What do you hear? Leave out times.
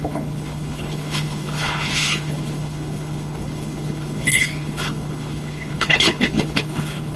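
Glass jars and their lids being handled at a kitchen counter while making instant coffee: unscrewing, light clinks and scrapes.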